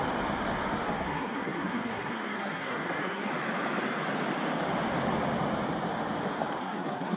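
Wind blowing across the action camera's microphone: a steady rushing noise that swells and eases a little.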